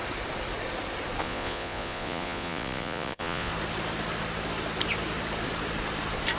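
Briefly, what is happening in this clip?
Steady outdoor noise around a small wood cooking fire.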